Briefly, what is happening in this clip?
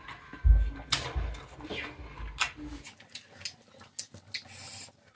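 A person eating close to the microphone: irregular chewing and smacking mouth sounds with small clicks, coming in short bursts with brief pauses between them.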